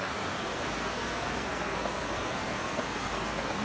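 Steady, even rushing noise with no distinct events, of the kind that running water, rain or wind on the microphone makes; faint voices start near the end.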